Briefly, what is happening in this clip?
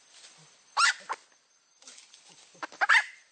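Chickens clucking and squawking.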